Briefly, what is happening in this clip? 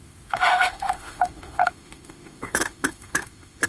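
Scattered clinks, knocks and short scrapes of a serving spoon against a cooking pot and plates as cooked rice is dished out.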